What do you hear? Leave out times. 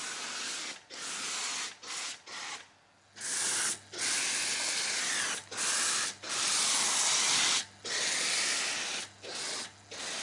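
Pressure washer foam lance spraying snow foam onto a car, a loud hissing spray with a low pump hum beneath.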